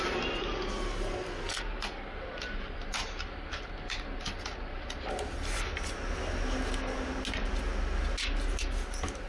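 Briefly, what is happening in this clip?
Irregular plastic clicks and snaps as a laptop's keyboard and case are pried and handled with a metal pry tool, over a steady low hum.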